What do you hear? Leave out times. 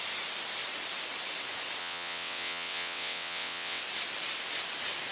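Dry ice blaster nozzle blasting: a loud, steady hiss of compressed air and dry ice pellets striking a lacquered metal part. It is stripping grease and grime while leaving the finish intact.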